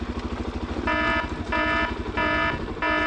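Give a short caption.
Suzuki DR-Z400SM's single-cylinder four-stroke engine running as the motorcycle rides a rough dirt track.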